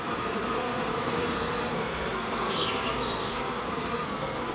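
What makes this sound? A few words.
buzzing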